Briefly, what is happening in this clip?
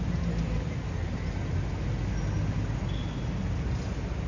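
Steady low background rumble.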